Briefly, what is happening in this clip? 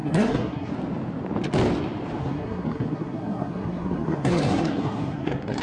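Fireworks display.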